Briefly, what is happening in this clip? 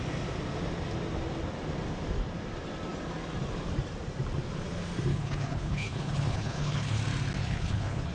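Steady loud rolling noise of skate wheels on a road.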